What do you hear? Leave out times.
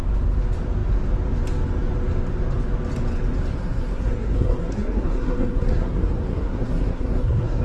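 Irizar IE-TRAM bus in motion, heard from inside the cabin: a steady low road rumble with a steady hum over it and a few light clicks and rattles.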